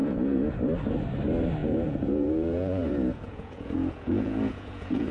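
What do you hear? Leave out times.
2020 KTM 300 XC TPI single-cylinder two-stroke engine revving in bursts on and off the throttle, the revs rising and falling several times with short dips between.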